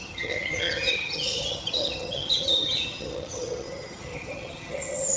Mont-Saint-Guibert, Belgique - A quiet sunday morning on the pond
Morning recording of a pond without name near the Beclines street. It's a peaceful place, because it's almost abandoned. Some years ago, a Corbais real estate developer had the idea to build a lake city. It was rejected and since, it's an abandoned place. It's quite wild, there's trees fallen in the pond. Listen to all the friends the birds, I listed (at least), with french name and english name :
Rouge-gorge - Common robin
Merle noir - Common blackbird
Poule d'eau - Common moorhen
Pouillot véloce - Common chiffchaff
Tourterelle turque - Eurasian Collared Dove
Pigeon ramier - Common Wood Pigeon
Choucas des tours - Western Jackdaw
Troglodyte mignon - Eurasian Wren
Mésange bleue - Eurasian Blue Tit
Mésange charbonnière - Great Tit
Corneille noire - Carrion Crow
Pie bavarde - Eurasian Magpie
(shortly 45:23) Canard colvert - Mallard
Très loin - vache, coq. Plus près : chien, homo sapiens, trains, avions pénibles.
Far - cow, rooster. Closer : dog, homo sapiens, trains, painful planes.